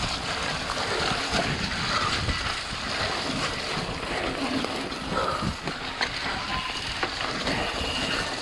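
Wind rushing over a chest-mounted GoPro's microphone as a mountain bike rolls over a muddy dirt trail, with tyre noise and a few sharp knocks and rattles from the bike.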